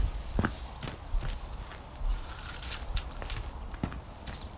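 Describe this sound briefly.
Irregular footsteps on frosty, snow-dusted grass: scattered short soft knocks.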